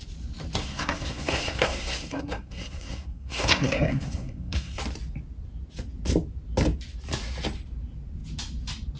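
Paper and card stock rustling as sheets and cards are handled, with a few short soft taps about two-thirds of the way through.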